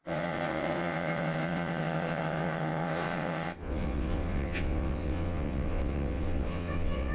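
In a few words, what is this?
boat engine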